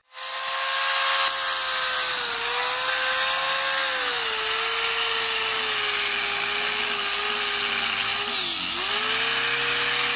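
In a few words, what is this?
angle grinder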